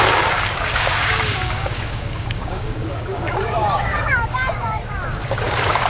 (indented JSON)
{
  "title": "豆腐岬, Su'ao Township - Sound of the waves",
  "date": "2014-07-28 16:31:00",
  "description": "Sound of the waves, At the beach, Tourist, Birdsong sound\nZoom H6 MS+ Rode NT4",
  "latitude": "24.58",
  "longitude": "121.87",
  "altitude": "13",
  "timezone": "Asia/Taipei"
}